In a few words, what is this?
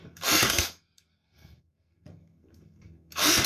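nail gun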